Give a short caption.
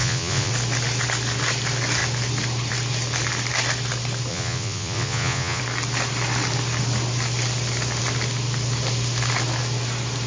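Clear plastic bag of Lego Technic pieces crinkling as it is handled and opened, with small irregular crackles, over a steady low hum from a running dishwasher.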